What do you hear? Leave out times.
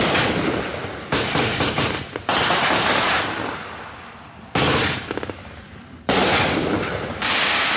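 Black Cat Color Demon 36-shot consumer fireworks cake firing.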